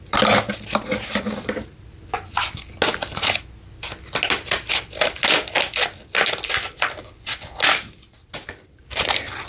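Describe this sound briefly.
Plastic bag of a die-cut paper sticker pack crinkling and tearing as it is opened by hand, in irregular rustles and rips.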